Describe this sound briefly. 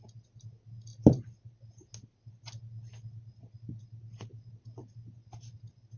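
Hands working and knotting macrame cord: scattered faint clicks and rustles.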